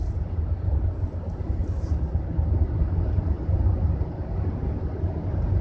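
Steady low rumble of a moving car heard from inside its cabin: engine and road noise while driving.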